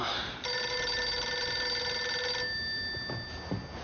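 A desk telephone's bell ringing once for about two seconds, then dying away, with a few faint knocks near the end.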